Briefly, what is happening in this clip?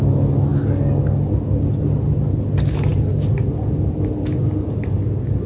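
A steady low rumbling hum runs underneath.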